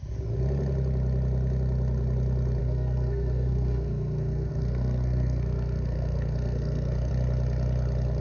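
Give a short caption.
Ford Bronco 2.7 L twin-turbo V6 with its muffler deleted, cold-started: the starter cranks briefly.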